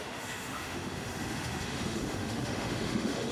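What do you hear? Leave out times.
Grade crossing bell ringing steadily while an approaching diesel locomotive sounds its horn: a long blast, a short one.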